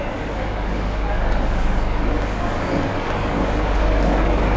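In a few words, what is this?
traffic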